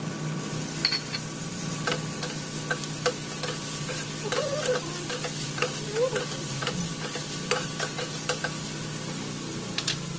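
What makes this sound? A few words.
frying pan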